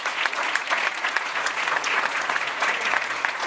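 A seated audience applauding: many hands clapping in a steady round of applause that thins out near the end.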